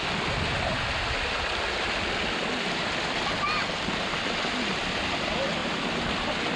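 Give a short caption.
Spring water gushing from a cluster of outlet pipes and splashing steadily into a concrete basin.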